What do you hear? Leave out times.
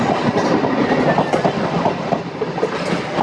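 Passenger trains running past at close range, wheels clattering over rail joints in a steady stream of clicks.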